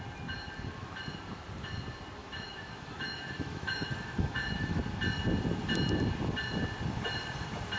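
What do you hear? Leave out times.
Siemens SC-44 Charger diesel locomotive and its train growing steadily louder as they approach and draw alongside. Over the engine and wheel noise, the locomotive's bell rings evenly and without a break.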